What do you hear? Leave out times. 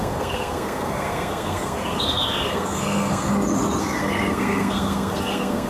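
Garden songbirds chirping and twittering over a steady background hiss.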